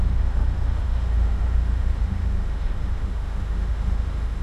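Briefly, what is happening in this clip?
Game-drive vehicle's engine running as it drives, a steady low rumble.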